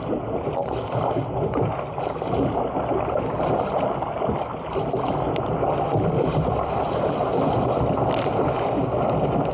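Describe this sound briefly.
Water rushing and splashing against the hull of a Stealth 475 fishing surfski paddled at speed through chop.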